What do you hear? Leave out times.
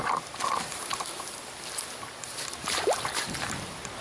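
Footsteps and clothing rustle of someone walking on a wet, muddy track.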